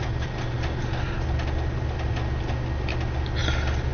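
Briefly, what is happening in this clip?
Casio Pro Trek PRT-B50 watch ticking faintly and steadily, running again on its fresh battery, over a low steady hum.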